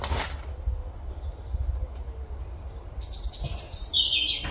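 A songbird sings a quick twittering phrase of rapid high notes about three seconds in, dropping to a lower trill near the end. Before that, a couple of faint clicks sound over a low steady rumble.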